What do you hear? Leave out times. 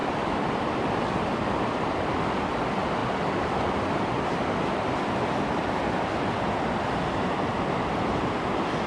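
Steady rush of a trout stream pouring over a low weir and running past close by, an even, unbroken wash of water.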